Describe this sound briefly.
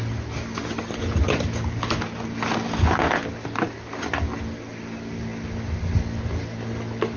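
Cardboard packaging and a plastic solar light control unit being handled while unboxing.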